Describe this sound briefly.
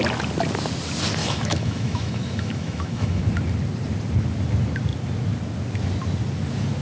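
Steady low wind rumble on the microphone and small waves lapping around a plastic kayak, with a few faint clicks.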